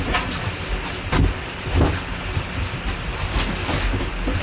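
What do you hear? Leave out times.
Irregular clicks and knocks of objects being handled and set down, a dozen or so scattered through.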